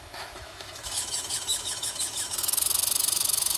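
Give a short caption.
American red squirrel calling.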